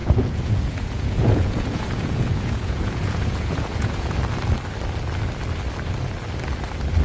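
Heavy typhoon rain falling steadily on flooded rice paddies, with a few sharper drop hits and a low rumble underneath.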